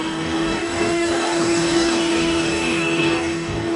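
Circular saw blade spinning at speed and cutting through a wooden log: a steady motor whine over rasping wood noise.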